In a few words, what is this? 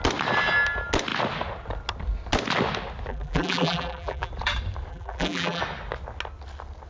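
rifle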